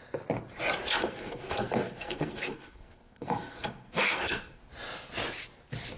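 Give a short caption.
Wooden moving fillister plane, its nicker removed, taking repeated strokes along a board's edge to cut a rabbet.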